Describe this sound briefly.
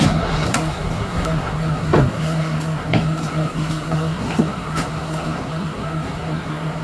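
A steady low machine hum.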